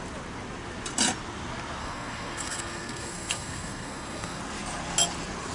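A metal spatula clinks and scrapes against a large flat steel pan as rice noodles for pad Thai are stirred in it. There are a few sharp clinks, the loudest about a second in, over a steady hum of street noise.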